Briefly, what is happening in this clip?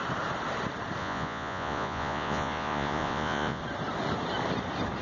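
Small waves washing against a rocky shore, a steady rushing noise that swells and eases, with wind buffeting the microphone.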